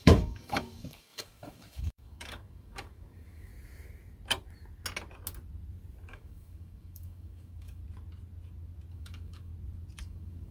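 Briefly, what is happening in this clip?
Scattered metal clicks and clinks of a combination wrench on a car battery's terminal clamp bolt as the cable is loosened and lifted off the post to disconnect the battery.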